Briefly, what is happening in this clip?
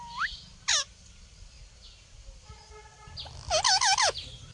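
Green Indian ringneck parakeets calling: a string of short, pitched calls and squawks, some sliding up or down in pitch.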